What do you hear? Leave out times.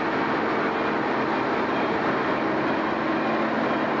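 Vervaet Beet Eater 925 self-propelled sugar beet harvester working.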